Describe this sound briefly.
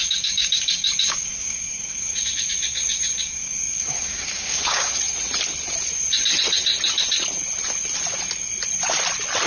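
Night swamp ambience.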